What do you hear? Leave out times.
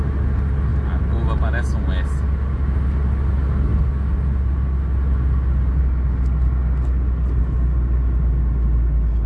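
Car running along a paved road, heard from inside the cabin: a steady low engine and tyre drone.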